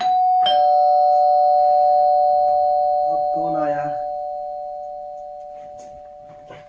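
A two-tone ding-dong doorbell chime rings once: two notes struck about half a second apart, then ringing on and slowly fading over several seconds. Around the middle, a brief voice sound is heard under the fading chime.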